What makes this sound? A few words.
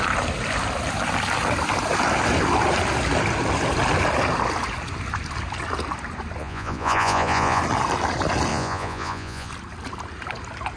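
storm drain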